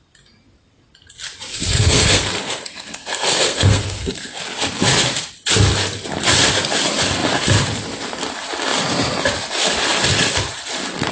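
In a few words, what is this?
tissue paper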